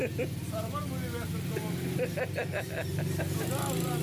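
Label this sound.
engine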